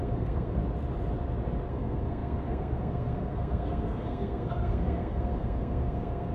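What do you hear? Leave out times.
Steady low engine rumble on a ferry's car deck, heard from inside a car.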